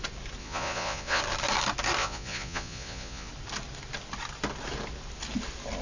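Small clicks and rattles of toggle switches being handled and nudged into square alignment on a circuit board, with one sharper click about one and a half seconds in.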